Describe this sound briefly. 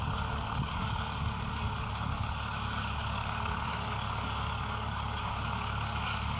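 Farm vehicle engine running steadily with a constant low hum.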